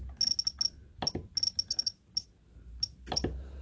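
Jeti DS-24 radio transmitter beeping as its selector wheel steps the cursor across the on-screen keyboard: many very short, high-pitched beeps, in quick runs of a few at a time and then singly, with faint clicks as letters are entered.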